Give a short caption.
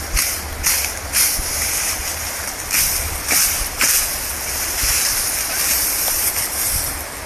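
Grass stalks being cut by hand for fodder.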